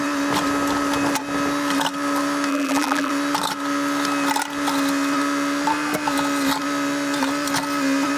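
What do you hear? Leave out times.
Cat 432E backhoe loader's diesel engine and hydraulics running steadily under load, a constant hum from inside the cab, while the backhoe bucket digs into a mound of soil and stones with scattered clicks and knocks.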